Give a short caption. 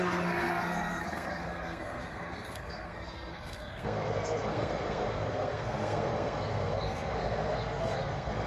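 Road traffic.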